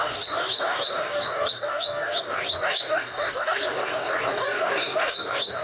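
Guinea pigs wheeking: a rapid string of short, high calls, each dropping steeply in pitch, about four a second.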